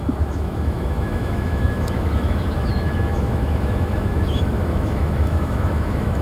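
Distant low rumble of a Boeing 777-300ER's GE90 jet engines at taxi power, steady with a faint whine above it, growing a little louder about half a second in.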